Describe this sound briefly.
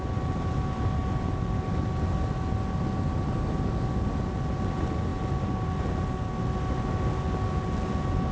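The electric motor and propeller of an FPV radio-controlled plane whining steadily in flight, heard from the onboard camera with wind rumbling on the microphone.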